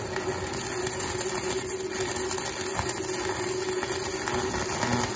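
Electric arc welding on steel: the arc gives a steady, loud crackling hiss with spatter, then cuts off suddenly at the end.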